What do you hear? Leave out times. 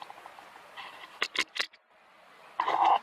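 Handling noise from a camera on a stick being moved inside a stripped aircraft fuselage: irregular sharp clicks and knocks with short rustling scrapes.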